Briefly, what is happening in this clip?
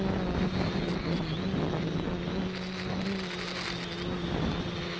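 X550AIOP quadcopter's electric motors and propellers whining steadily, the pitch wavering up and down as the throttle changes in flight, over heavy wind buffeting on the onboard microphone.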